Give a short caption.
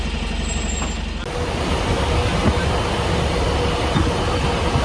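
MSRTC BS6 bus underway: a steady low engine drone and road rumble.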